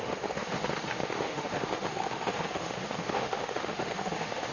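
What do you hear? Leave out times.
Heavy rain falling steadily on a plastic tarp shelter, a continuous dense patter.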